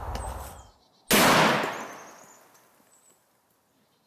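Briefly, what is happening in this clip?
Three shots from a Marlin 1895SS .45-70 Government lever-action rifle, each a sharp report with a trailing echo.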